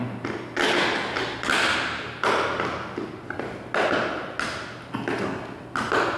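Repeated sharp knocks on a plastic surface-mount RJ45 wall socket box, about ten in a row, roughly one every second or less, each ringing briefly, as its cover is pushed and tapped into place.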